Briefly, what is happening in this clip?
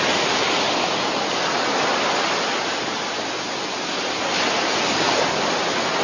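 Ocean surf.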